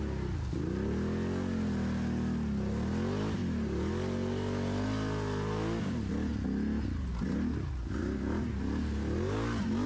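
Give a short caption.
ATV engine running steadily.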